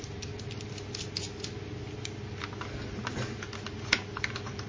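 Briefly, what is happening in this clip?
Irregular small metallic clicks and taps of pliers working on a power-supply board, loosening the fastening that holds a bridge rectifier to its heatsink, over a steady low hum.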